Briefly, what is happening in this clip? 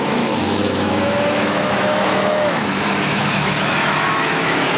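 Classic cars and pickup trucks cruising past on a street, their engines running under steady traffic noise.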